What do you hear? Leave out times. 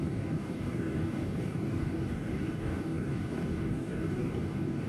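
Cabin noise of a Boeing 737-800 taxiing after landing: its CFM56-7B engines running at idle, a steady rumble with a constant hum that does not change.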